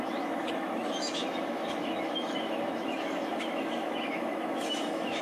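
Outdoor ambience: a steady low hum, with small birds chirping faintly a few times.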